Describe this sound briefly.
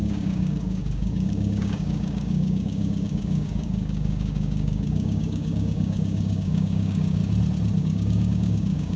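VW Gol G2 CHT engine running at low revs as the car is eased back and forth on the clutch, with a few light knocks. There is only a slight noise on clutch engagement, which the owner puts down to the clutch pedal height being set too high so it engages late and judders.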